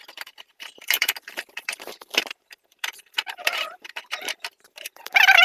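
Light scattered metallic clicks and ticks from a 10 mm T-handle socket wrench backing out the seat-bracket bolts. A brief pitched sound comes about five and a half seconds in.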